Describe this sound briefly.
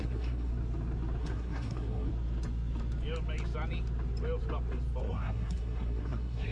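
Diesel engine of a tracked earthmover running steadily under working load, heard from inside its cab as a constant deep drone.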